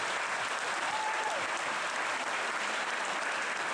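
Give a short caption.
Audience applauding steadily.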